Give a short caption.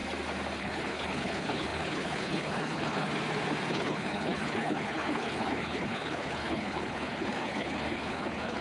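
John Deere 850J crawler dozer's diesel engine running steadily as the machine travels, with the clatter of its steel tracks.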